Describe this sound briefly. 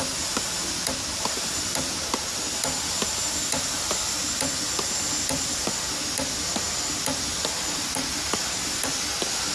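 CNC camless spring forming machine running steadily while coiling 0.8 mm compression steel wire springs.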